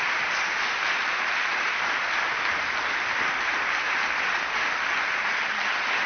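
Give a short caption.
Sustained audience applause, a steady, dense clapping that holds at an even level without letting up.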